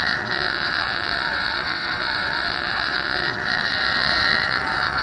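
A sea lion calling with its mouth wide open: one long, loud, buzzy call with only brief dips.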